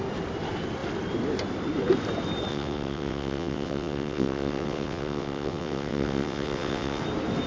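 Boat motor running steadily with a low hum, and a faint high whine that slowly rises and falls in pitch.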